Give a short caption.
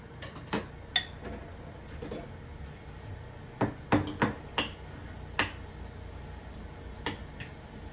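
A metal spoon clinking against a glass bowl of small cherry tomatoes: a scattered run of sharp, lightly ringing clinks and taps at irregular intervals.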